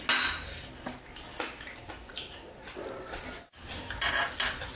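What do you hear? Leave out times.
Ceramic dishes clinking under a hand wearing heavy metal rings as it reaches into a bowl and a plate of food.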